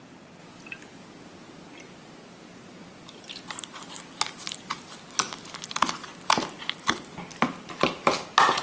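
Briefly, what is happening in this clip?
A metal spoon stirring thick gochujang sauce in a plastic measuring cup.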